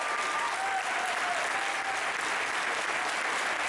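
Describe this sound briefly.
A small crowd clapping, with a few voices calling out over the applause.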